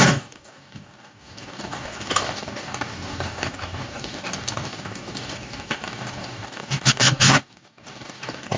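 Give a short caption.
Cordless drill driving screws into a plywood speaker cabinet in short trigger bursts.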